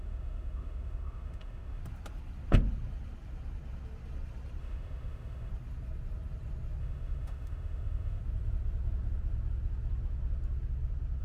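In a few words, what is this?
car door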